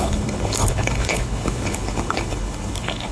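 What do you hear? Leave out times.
A person chewing a mouthful of boiled potato close to the microphone: soft wet smacks and mouth clicks.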